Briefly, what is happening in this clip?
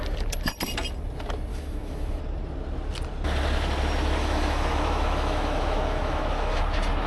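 Steel tow chain and hooks clinking and rattling in repeated short metallic knocks while the chain is handled around the burned truck's frame, over a steady low engine hum.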